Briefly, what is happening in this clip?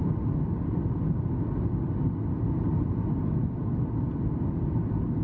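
Steady cabin noise inside a Boeing 737-800 on approach to landing, from a seat over the wing: a deep, even rumble of airflow and the CFM56-7B turbofan engines, with faint steady whining tones above it.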